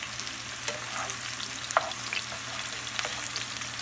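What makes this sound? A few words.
frying food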